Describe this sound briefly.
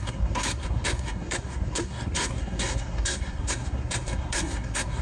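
Vintage Nuffield 4/60 tractor engine running steadily under a shovel working wet concrete into a point's frame.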